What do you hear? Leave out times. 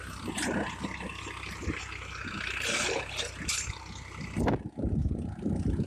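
Tractor engine running steadily under load while pulling a tine cultivator through dry, cloddy soil, with irregular scraping and knocks of clods against the tines.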